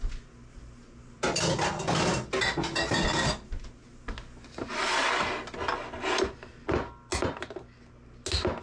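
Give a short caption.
Kitchen handling sounds: glass canning jars, lids and utensils clattering and knocking on the counter.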